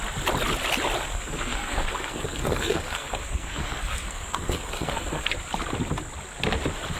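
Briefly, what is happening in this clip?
Kayak moving on choppy water: irregular slaps and splashes of water against the hull, with wind rumbling on the microphone.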